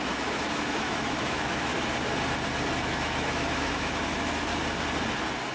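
Jeep Commander's 5.7 Hemi V8 idling rough, heard from inside the cabin. The roughness comes from a dead misfire on cylinder 7.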